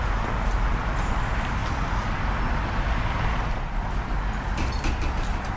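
Steady street traffic noise with a strong low rumble and no distinct events.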